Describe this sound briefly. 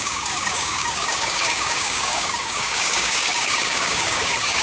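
A dense crowd of feeding fish splashing and churning at the surface of a pond: a steady, crackling water noise.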